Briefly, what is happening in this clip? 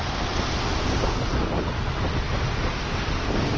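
Aprilia RX enduro motorbike riding along with heavy wind noise on the microphone.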